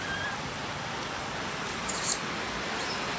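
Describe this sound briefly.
Steady outdoor background noise.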